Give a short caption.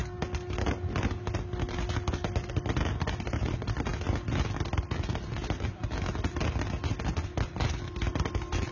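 Aerial fireworks going off in a dense, continuous run of bangs and crackles over a low rumble.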